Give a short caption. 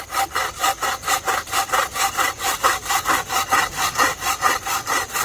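Hand saw cutting through a wooden support stick in rapid back-and-forth strokes. A few light strokes come first.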